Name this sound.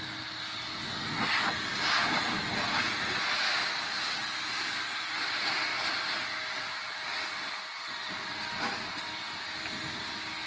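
leaf blower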